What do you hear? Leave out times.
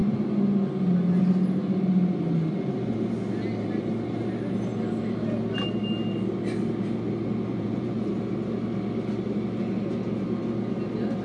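Onboard a 2007 Orion VII diesel city bus under way: the diesel engine's drone rises and falls in pitch as the bus speeds up and shifts gears.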